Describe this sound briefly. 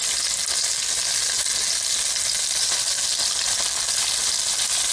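Flour-dusted fish frying in hot oil in a wok.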